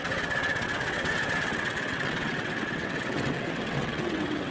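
Miniature railway locomotive running past on a raised track, with a rapid mechanical beat and a steady high whine that fade as it draws away.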